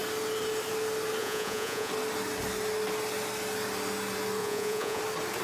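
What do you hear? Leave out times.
Bissell CleanView 8975 upright vacuum running on carpet. Its motor makes a steady whine over a rushing of air, swelling and easing a little as the cleaner is pushed back and forth.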